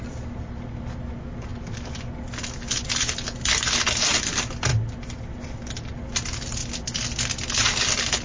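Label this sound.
card pack wrapper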